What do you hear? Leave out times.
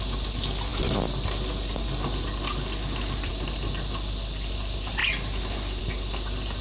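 Kitchen tap running a thin stream into a stainless steel sink, a steady wash of water.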